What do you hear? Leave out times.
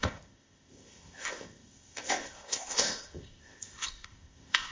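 Toggle switches for an IMSAI front panel being set into their circuit board by hand, one after another: irregular small clicks and clacks of the switch bodies and paddles, with a few louder knocks among them.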